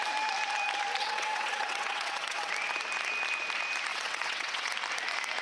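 Audience applauding steadily, with a few long, level high-pitched tones sounding over the clapping.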